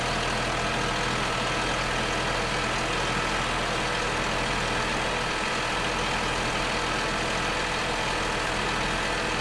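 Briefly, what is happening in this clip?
John Deere 5055E tractor's diesel engine running as the tractor moves and works its front loader, the engine note shifting as it goes.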